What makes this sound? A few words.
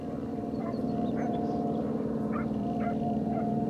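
engine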